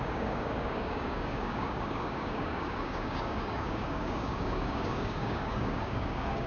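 Steady outdoor background noise with no distinct event: an even hum of distant traffic.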